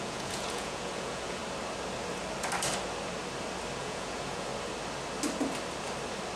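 Plastic meat packaging crinkling in short bursts as it is handled, about half a second in, near three seconds and again about five and a half seconds in, over a steady background hiss.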